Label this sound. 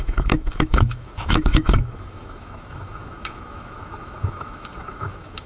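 screwdriver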